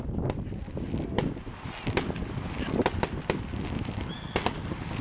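Aerial fireworks shells bursting in a display: a string of about a dozen sharp bangs at uneven intervals, over a continuous low rumble.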